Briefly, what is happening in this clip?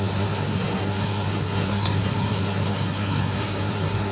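A steady low machine hum that does not change, with a few faint light clicks.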